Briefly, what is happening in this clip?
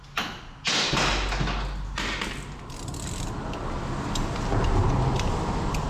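Hand tools working on metal engine parts: a ratchet wrench clicking in short runs, with metal clattering.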